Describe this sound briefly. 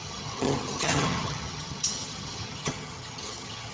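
Scattered clicks and knocks of tools being handled.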